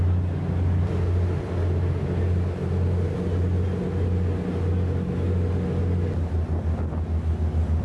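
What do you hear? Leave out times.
A small passenger ferry's engine running under way: a low throbbing hum, with wind on the microphone and water rushing past the hull.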